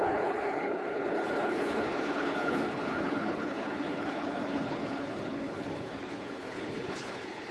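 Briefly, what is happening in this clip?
Indian Railways WAG-7 electric locomotives hauling a freight train past: a steady, loud rumble and rattle of the locomotives and goods wagons running on the track.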